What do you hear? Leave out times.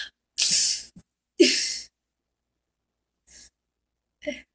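A girl's breathy gasps.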